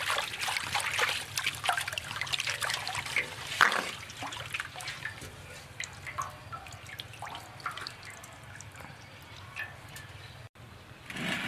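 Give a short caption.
Hands scrubbing a stingray in a basin of water: water sloshing and splashing.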